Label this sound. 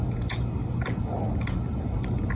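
clicks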